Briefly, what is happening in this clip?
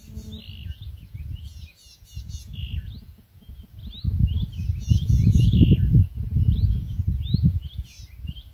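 Small birds chirping and calling in quick, short notes throughout, over a steady outdoor background.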